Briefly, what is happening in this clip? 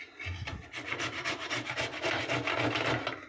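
Steamed, softened amla (Indian gooseberries) being grated on a stainless steel box grater.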